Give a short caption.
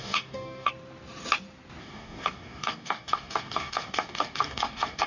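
Kitchen knife cutting a carrot on a wooden cutting board. A few slow, separate cuts come first.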